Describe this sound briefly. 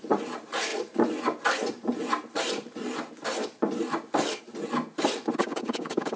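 Hand plane set for an aggressive cut, shaving down a thick glued-in hardwood patch to bring it flush with the surface.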